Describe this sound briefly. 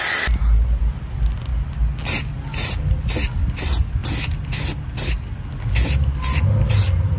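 Power tools working on a car's front-end sheet metal during a radiator support repair. First a low steady hum.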